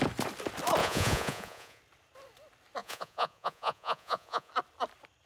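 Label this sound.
human breathing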